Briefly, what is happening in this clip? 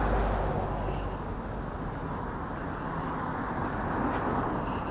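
Road traffic, a steady wash of car engine and tyre noise with a low rumble, rising and falling as vehicles pass.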